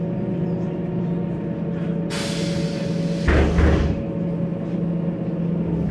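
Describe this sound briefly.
MAN Lion's Classic city bus heard from inside the cabin, its turbocharged MAN E2876 CNG engine idling steadily.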